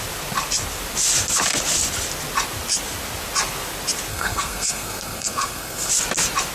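Copic alcohol marker nib flicked across Copic X-Press It cardstock in short, quick strokes: faint, unevenly spaced scratchy swishes, about three a second, laying in wispy fur.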